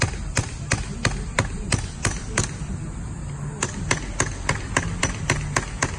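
Small hammer striking in quick, regular sharp blows, about three a second, pausing for about a second in the middle before carrying on.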